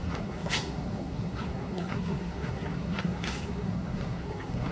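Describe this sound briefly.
Close-up eating sounds of cold kimchi noodles: wet chewing and scattered small clicks.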